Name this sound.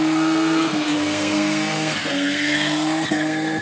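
car drifting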